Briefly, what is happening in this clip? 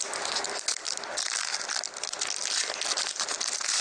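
Plastic trading-card pack wrapper crinkling in the hands and being torn open: a rapid, continuous run of crackles.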